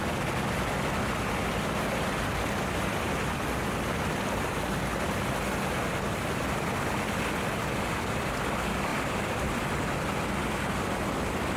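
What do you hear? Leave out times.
Steady rushing noise of wind on the microphone, with low gusty rumbles now and then.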